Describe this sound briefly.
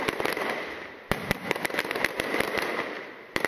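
Aerial fireworks shells bursting overhead in quick succession with dense crackling.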